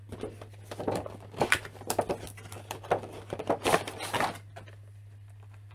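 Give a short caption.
Cardboard action-figure box and plastic blister tray being handled and pulled apart, with irregular rustling and scraping.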